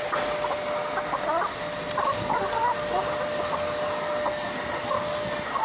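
Backyard hens clucking in short, scattered calls while feeding, over a steady background hum.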